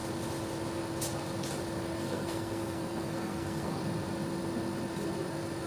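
Steady hum of a running wall-mounted split air conditioner, with one constant tone over a soft hiss. Two faint short clicks, about half a second in and near the end.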